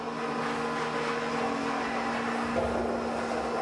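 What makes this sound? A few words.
drone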